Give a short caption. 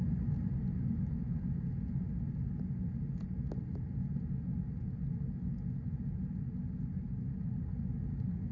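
Cabin noise of an Airbus A380 taxiing: a steady low rumble of the engines and wheels, heard from inside the cabin at a window seat.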